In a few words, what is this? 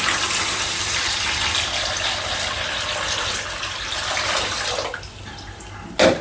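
pouring water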